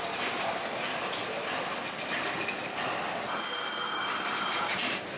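Sapporo 3300-type tram standing at a stop, with steady background noise. About three seconds in, a loud, high-pitched sound made of several steady tones over a hiss lasts about a second and a half, then cuts off sharply.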